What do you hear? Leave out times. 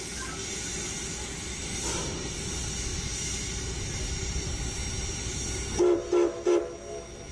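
Steam locomotives hissing steam.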